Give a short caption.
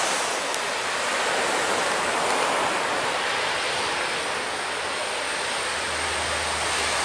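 Lockheed C-130 Hercules four-engine turboprop flying low on approach to land.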